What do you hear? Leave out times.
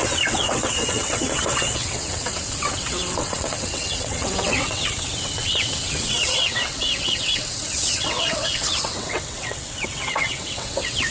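Free-ranging chickens clucking and chicks peeping as the flock feeds.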